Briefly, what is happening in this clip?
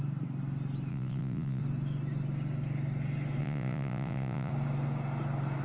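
Husqvarna HUV4414 utility vehicle's engine running at a distance, a steady low drone as it drives along a muddy track.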